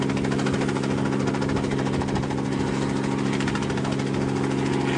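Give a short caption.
Robinson R44 piston helicopter hovering low and lifting off, its engine and two-blade main rotor making a loud, steady drone.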